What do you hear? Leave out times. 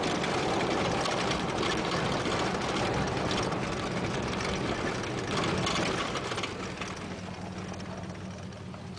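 The 472 big-block V8 of a 1973 Cadillac Calais heard from inside the cabin while driving on a dirt road.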